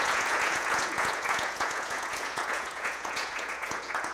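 Audience applauding, the clapping dense at first and gradually thinning out toward the end.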